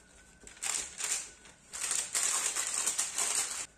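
Baking paper crackling and rustling under a hand pressing bread dough flat, in irregular crackly rustles that start about a second in.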